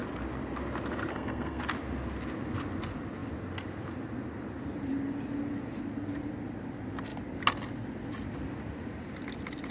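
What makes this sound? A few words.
background noise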